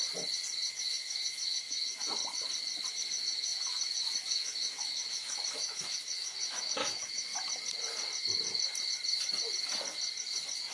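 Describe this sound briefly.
Steady high-pitched trilling chorus of night insects, crickets by its sound, with scattered soft scuffles and a few sharp clicks from puppies playing with a kitten on concrete.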